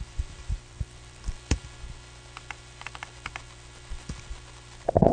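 Scattered faint clicks of a computer mouse and keyboard over a low steady hum, with one louder short thump near the end.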